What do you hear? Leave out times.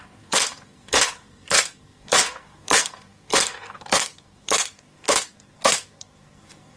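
KWA TT-33 gas blowback airsoft pistol firing: a long string of sharp cracks in several groups.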